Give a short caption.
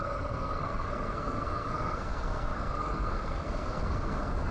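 Yamaha Lander 250 single-cylinder motorcycle engine running while riding, under heavy wind rumble on the helmet-mounted microphone.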